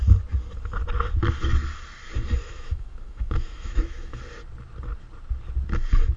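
Wind buffeting an exposed camera microphone: an uneven low rumble with irregular thumps, and gusts of hiss that come and go several times.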